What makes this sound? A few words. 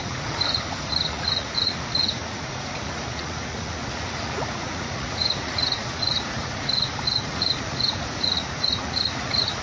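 cricket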